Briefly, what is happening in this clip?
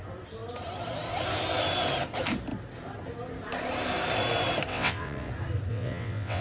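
Carpentry work on a wardrobe drawer fitted with ball-bearing metal slides.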